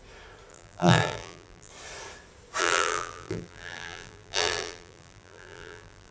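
A man breathing hard, catching his breath after a burst of exercise: a run of short, noisy breaths in and out about every second or two.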